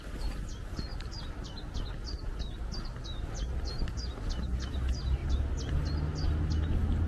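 A small songbird calling over and over, a quick high note sliding downward about three times a second. A low hum rises underneath in the second half.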